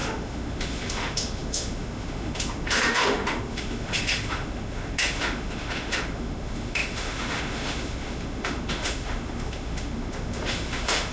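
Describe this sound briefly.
Scattered light clicks and taps of a steel corner bracket and screws being handled and fitted against a sheet-metal storage cabinet.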